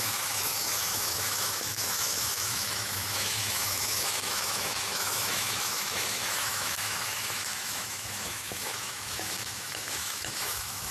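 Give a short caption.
Sliced onions and tomatoes sizzling in a metal wok while a wooden spatula stirs and scrapes them, with occasional sharp ticks.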